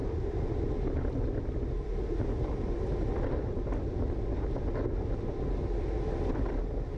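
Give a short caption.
Steady wind rush and low rumble on a road cyclist's GoPro microphone while riding, with a few faint clicks scattered through it.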